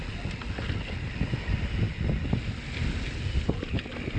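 Mountain bike riding fast over a dirt singletrack: wind buffeting the microphone with a steady low rumble, and the tyres and bike clattering in irregular knocks over bumps and roots.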